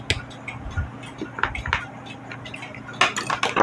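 Light, irregular metallic clicks and taps as a small brass clock wheel and wire pin stock are handled in the fingers. They come singly at first, then several in quick succession near the end, the last being the loudest.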